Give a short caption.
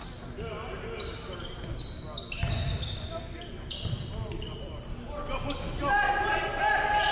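Basketball game sound in a large gymnasium: players', coaches' and spectators' voices calling out and echoing in the hall, with a basketball bouncing on the hardwood court.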